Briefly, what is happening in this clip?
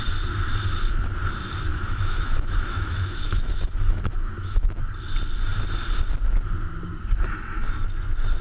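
A YT Capra mountain bike descending a rough dirt-and-rock trail at speed: constant tyre rumble and many small knocks and rattles from the bike over stones and roots, with wind buffeting the GoPro's microphone.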